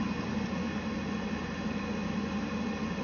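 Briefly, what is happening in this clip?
Navien NCB-240E combi boiler running as it starts up again after being powered back on.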